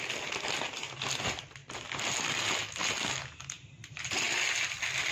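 Dry rustling noise in about three swells as a hand handles and scatters dried pomegranate seeds (anardana) over layered biryani rice in a pot.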